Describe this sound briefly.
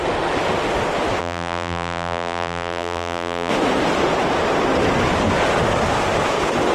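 Rushing white water of river rapids around a canoe, a steady loud wash, with wind rumbling on the microphone.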